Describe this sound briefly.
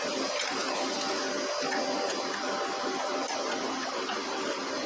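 Socket ratchet clicking in scattered short runs as loose bolts on a zero-turn mower's steering linkage are tightened, over a steady hum.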